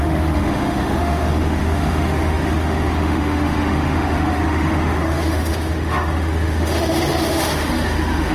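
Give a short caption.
Diesel engine of a JCB Vibromax VM115 single-drum road roller running steadily, a low hum with a few held tones.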